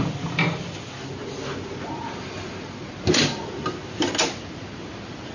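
Wooden gramophone cabinet handled by hand. The hand-crank winding of the spring motor rattles for the first moment and stops, followed by two sharp clicks. About three seconds in there is a quick cluster of clicks and knocks as the cabinet's wooden doors are unlatched and swung open.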